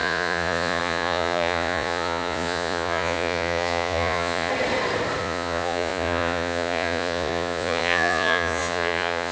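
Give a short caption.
Indoor swimming pool hubbub: many voices overlapping and echoing around a large hall, with water splashing.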